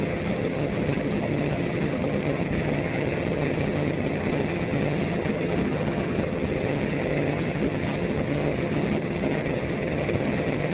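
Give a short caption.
Comet FK12 biplane's engine and propeller running steadily in flight, heard through heavy wind rush over a camera mounted on the wing strut.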